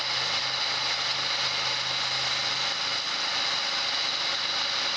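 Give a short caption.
Homemade wood lathe running steadily, its electric motor and belt drive humming, while a turning chisel scrapes and cuts a spinning wooden baluster.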